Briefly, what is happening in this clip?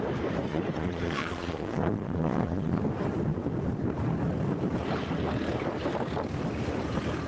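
A motorbike being ridden at steady speed: its engine and tyres running with wind rushing over the microphone.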